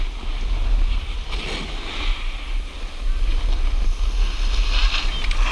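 Snowboard sliding and scraping over hard, icy snow: a rushing hiss that swells twice, with wind rumbling on the microphone underneath.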